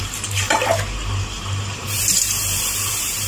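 Kitchen tap turned on about one and a half seconds in and running steadily, filling a measuring cup with water. A few light knocks are heard before it.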